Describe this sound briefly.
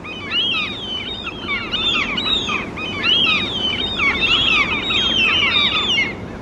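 A flock of birds calling together: many overlapping short, high chirps and whistles.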